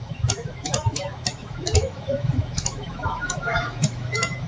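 Computer mouse clicking: a dozen or so light, sharp clicks at uneven intervals.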